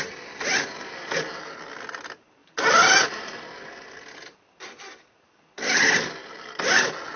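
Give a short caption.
A toy radio-controlled Mini Cooper's small electric drive motor and gears whine in short bursts of throttle.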